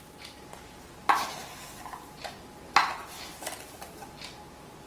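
Two teaspoonfuls of salt being scooped and tipped onto bread dough in a glass bowl: two brief scraping sounds about a second and a half apart, with a few faint taps between.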